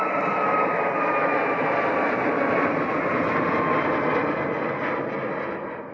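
Jet engines of a Boeing 737 MAX 8 at take-off thrust as it climbs away: loud rushing jet noise with a high whine that slowly falls in pitch, fading away over the last second or so.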